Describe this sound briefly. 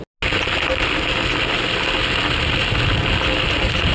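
Mountain bikes rolling on a dirt trail.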